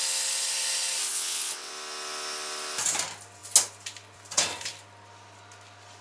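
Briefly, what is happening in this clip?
Steel plate being worked.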